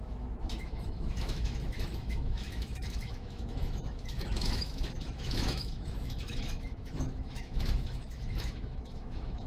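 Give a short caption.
Inside a SOR NB 12 city bus on the move: a steady low engine and road rumble under constant rattling, clicking and creaking of the bus's interior fittings.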